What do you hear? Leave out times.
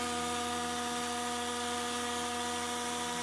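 Router spindle of a homemade CNC machine running steadily at high speed with a whine, its bit engraving lettering into an aluminium plate.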